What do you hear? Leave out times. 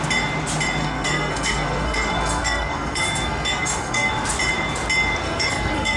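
A pair of Providence & Worcester diesel locomotives running light past the platform, with engine noise, a steady high whine and a regular run of clicks from the wheels over the rail joints.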